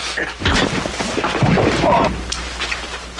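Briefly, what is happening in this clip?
Fistfight: a few sharp punch thuds.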